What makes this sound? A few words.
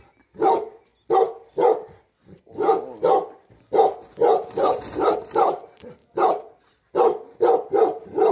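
dog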